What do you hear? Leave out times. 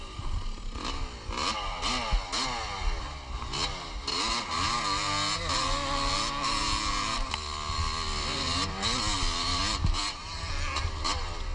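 1981 Yamaha YZ250's single-cylinder two-stroke engine revving up and down hard at race pace.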